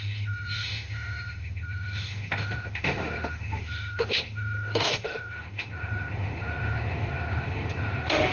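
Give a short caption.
Diesel engine of a Hino Ranger five-ton truck over 30 years old, jump-started on a flat battery and heard from inside the cab.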